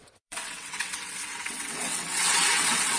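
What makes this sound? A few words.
frying food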